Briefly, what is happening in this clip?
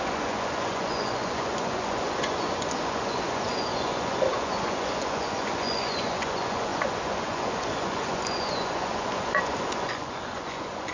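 Steady wind-noise hiss on the camera microphone with faint short high chirps, and a few small clicks from a knife slicing bell peppers over a steel mug.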